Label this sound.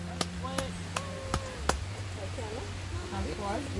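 singing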